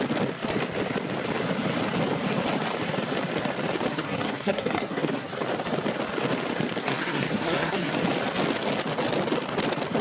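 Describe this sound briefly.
Steady wind rush buffeting the microphone of a 2010 Ducati Multistrada riding at about 30 to 50 mph, with the bike's engine and tyre noise mixed underneath.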